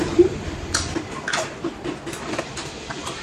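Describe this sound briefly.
Crisps and crackers being bitten and chewed straight off the plates without hands: a stream of small, irregular crunches.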